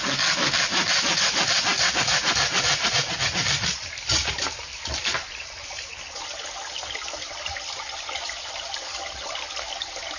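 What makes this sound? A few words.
water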